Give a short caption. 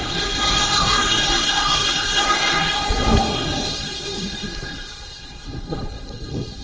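Quantum 2204 2300KV brushless motor spinning a Gemfan 6045 propeller on 3S, running at about half throttle.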